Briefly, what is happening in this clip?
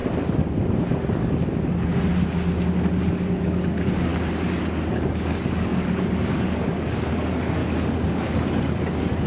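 Steady wind buffeting the microphone over sea water washing and splashing, with a faint low steady hum underneath.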